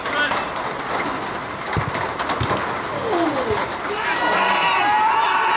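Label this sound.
voices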